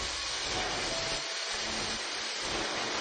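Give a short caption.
Angle grinder with an abrasive disc grinding the steel edge of a motorbike sprocket, a steady hiss of grinding as the edge is sharpened.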